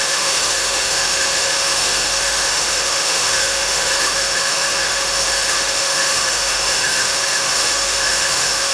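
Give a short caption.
Electric power tool running steadily, polishing the steel tools of a Victorinox Swiss Army knife.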